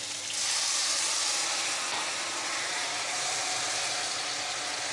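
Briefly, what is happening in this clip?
Food sizzling in a hot pan as it is stir-fried.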